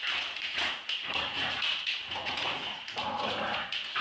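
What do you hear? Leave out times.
Two Staffordshire bull terriers in a play tug of war, growling, with many quick, irregular clicks and scuffles of their claws and paws on a hard floor.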